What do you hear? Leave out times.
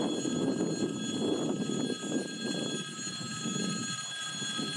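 M62-series diesel locomotive's two-stroke V12 diesel engine rumbling as the locomotive approaches slowly with a passenger coach.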